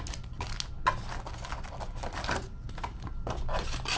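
A box of Synergy hockey cards being opened by hand and its foil card packs pulled out and set down: irregular rustling and crinkling of cardboard and pack wrappers with a few sharper taps, the loudest near the end.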